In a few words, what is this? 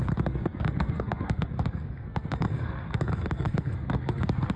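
fireworks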